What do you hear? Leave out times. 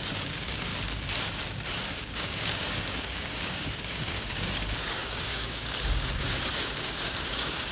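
Heavy rain beating on a car's roof and windows, heard inside the cabin as a dense, steady patter, with one sharper knock late on.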